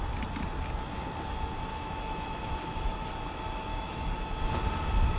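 Steady low rumble with a constant mid-pitched hum, as from a motor running nearby, and a few faint ticks.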